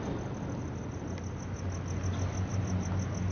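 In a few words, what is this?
brush and dustpan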